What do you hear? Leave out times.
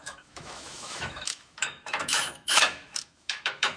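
Milwaukee cordless impact wrench driving bolts up into a truck frame: many short bursts of rapid hammering, stopping and starting as each bolt is run in and snugged.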